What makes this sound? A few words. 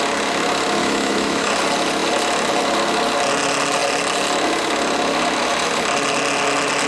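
sanding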